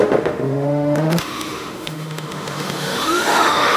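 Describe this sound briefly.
Mitsubishi Lancer Evolution rally car's turbocharged four-cylinder engine passing at speed.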